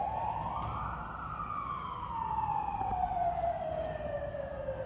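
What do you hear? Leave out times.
Wailing alarm siren of a school's fire and earthquake drill.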